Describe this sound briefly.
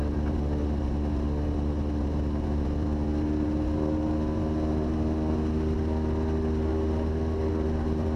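Light aircraft's piston engine and propeller droning steadily, heard from inside the cabin.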